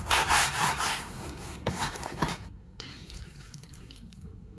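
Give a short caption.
Kitchen knife cutting raw chicken thigh on a bamboo cutting board.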